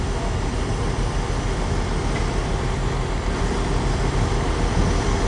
Saint-Nazaire, France - Manoeuvre délicate...
Deux ouvriers chargent un bloc de béton moulé dans une benne de camion. L'un est aux au joystick mais ne voit pas le bloc : l'autre est ses yeux. Un troisième, visiblement le chef, une oreille au téléphone, vérifie d'un oeil le déroulement de l'opération.
22 September 2015